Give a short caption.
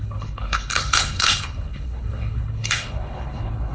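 Sharp cracks and clicks of cooked Dungeness crab shell being bitten and broken apart by hand.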